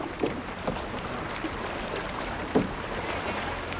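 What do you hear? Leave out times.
Six-person outrigger canoe (OC6) under paddle.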